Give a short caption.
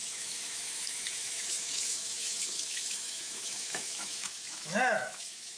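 Bathroom sink faucet running, water streaming into the basin and over a rabbit being washed by hand.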